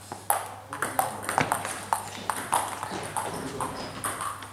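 Table tennis balls striking bats and tables in play, a quick, irregular string of sharp clicks.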